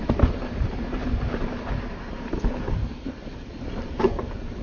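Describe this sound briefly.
Mountain bike ridden over a rough dirt trail: continuous rattling and knocking of the bike over bumps with tyre noise on the ground, and a faint whine that comes and goes.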